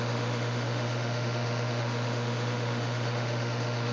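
Steady low electrical hum with an even hiss and no other sound: the background noise of the recording setup.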